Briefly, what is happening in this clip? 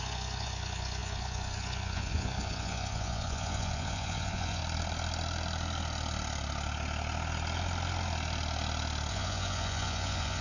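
Farmtrac tractor's diesel engine running as it pulls a trolley loaded high with sugarcane: a steady low drone.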